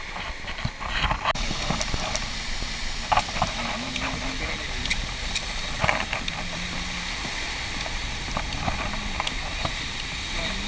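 Steady outdoor background noise with a low rumble, scattered small clicks from hands handling gear, and faint distant voices.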